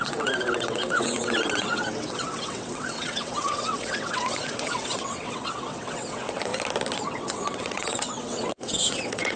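Metal spoon stirring and scraping a thick, wet spirulina-and-egg paste in a stainless steel bowl: a quick, continuous run of small scrapes and wet clicks.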